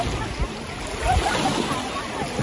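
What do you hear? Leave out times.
Small waves lapping in shallow lake water around an inflatable raft, with a low wind rumble on the microphone and faint voices in the distance.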